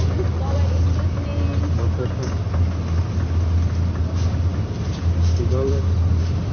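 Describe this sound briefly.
Steady low hum of an open supermarket refrigerated display case, with faint voices and a few light crinkles of a butter pack being handled.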